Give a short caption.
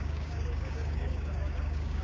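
A steady low rumble with several people talking faintly in the background.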